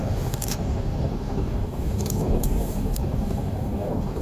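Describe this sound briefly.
A steady low rumble, with faint rustling, scraping and small clicks as hands pull a cast net through wet water plants.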